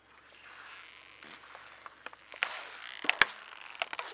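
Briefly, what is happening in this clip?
Liquid-filled plastic bottles crushed under a slowly rolling car tyre: crackling, creaking plastic with several sharp pops as the bottles burst. It comes in two bouts.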